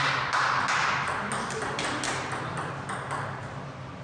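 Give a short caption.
Table tennis ball clicking on a hard surface.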